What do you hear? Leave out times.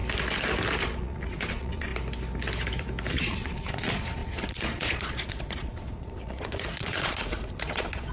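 Plastic pouch of buttermilk biscuit mix crinkling in irregular bursts as it is handled and torn open.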